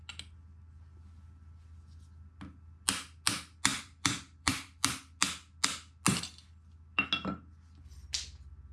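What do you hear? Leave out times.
A hammer striking the back of a hatchet set on a wooden chopping block, splitting off an old wooden handle.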